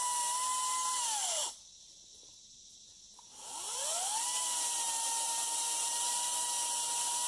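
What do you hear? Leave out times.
Greenworks 60V 16-inch cordless electric chainsaw running in four bursts as it cuts brush. Each burst is a high whine that spins up, holds nearly steady.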